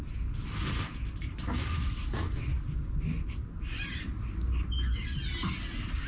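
A newborn baby's fussy squawks and grunts: several short ones, the longest near the end.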